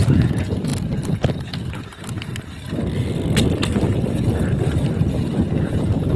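Bicycle rolling along a rough asphalt lane: a steady low rumble of tyre and wind noise, with a few sharp clicks and rattles. The rumble dips briefly around two seconds in, then runs on evenly.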